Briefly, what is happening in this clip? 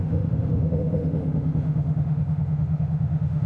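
Diesel engine of a 2TE10U locomotive, a two-stroke opposed-piston 10D100, running steadily with a low, rapid pulsing drone.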